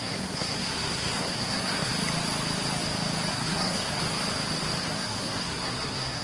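A chorus of forest insects drones in a steady, high-pitched band, with a low rumble underneath that swells slightly in the middle.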